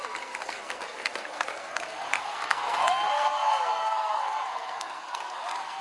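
Theatre audience applauding. Several people cheer in high voices about two and a half seconds in, the loudest moment.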